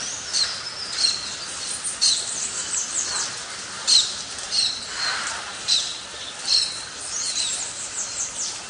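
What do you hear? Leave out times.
Many birds chirping and calling, a steady stream of short, high chirps that fall quickly in pitch, some in quick series, over a faint steady hiss.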